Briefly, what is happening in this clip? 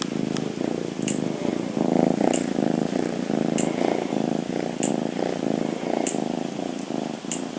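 Domestic orange tabby cat purring steadily and continuously, very close to the microphone: a contented purr.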